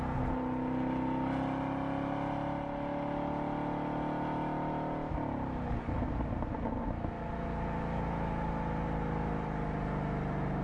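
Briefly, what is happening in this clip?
A 2022 Camaro SS 1LE's LT1 V8, heard from inside the cabin under hard track driving.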